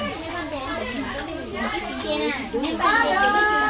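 Several people talking at once in overlapping voices, with one voice drawn out into a long steady held note for the last second or so.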